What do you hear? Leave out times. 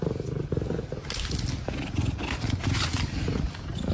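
F2 Savannah cat purring while a hand strokes its head, with soft rubbing noises of the fur.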